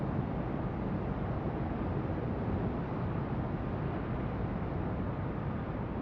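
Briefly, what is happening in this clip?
Steady low rumble of harbour background noise from ship and tugboat engines and open water.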